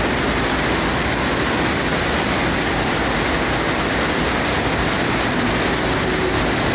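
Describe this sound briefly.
Steady rushing indoor background noise, even and unchanging.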